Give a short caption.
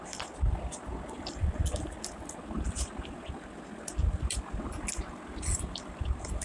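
Close-up mouth sounds of a person eating chicken pakoras and chowmein noodles: wet chewing, with many sharp, irregular smacking clicks.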